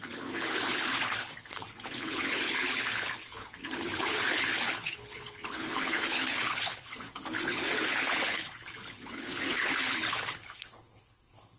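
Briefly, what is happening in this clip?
LG Twin Wash Mini pedestal washer agitating a load of clothes in water.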